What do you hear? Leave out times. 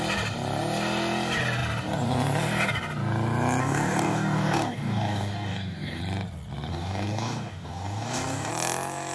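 1991 Subaru Legacy Turbo's turbocharged flat-four engine revving up and down again and again as the car drifts on snow under throttle.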